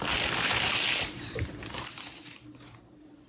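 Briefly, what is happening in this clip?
A thin clear plastic bag crinkling as it is crumpled and handled.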